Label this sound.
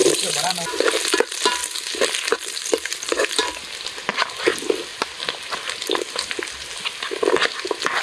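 frying food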